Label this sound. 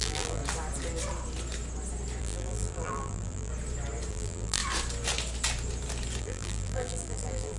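card pack wrapper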